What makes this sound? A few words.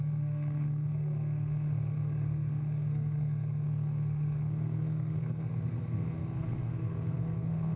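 jet ski engine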